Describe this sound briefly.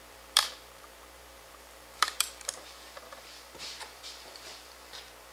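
Small metal hardware and acrylic parts being handled.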